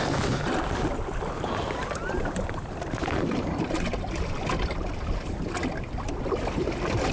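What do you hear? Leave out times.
Choppy lake water lapping against the hull of a small fishing boat, with a few sharp knocks scattered through it.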